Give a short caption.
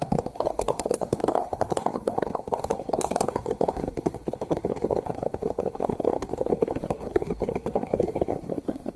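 Hoofbeats of several horses galloping over grassy ground, a rapid dense clatter.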